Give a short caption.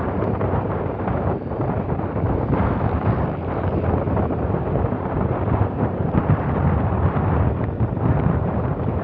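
Steady loud rush of wind buffeting the microphone on a moving motorbike, with the bike's engine and road noise underneath.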